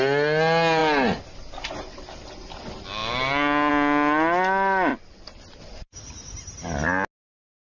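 Domestic cow mooing: two long moos whose pitch drops away at the end, then a short third moo that cuts off suddenly.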